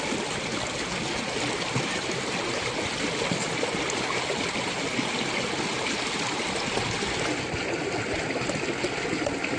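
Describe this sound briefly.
Shallow stream running over rocks: a steady trickling wash of water.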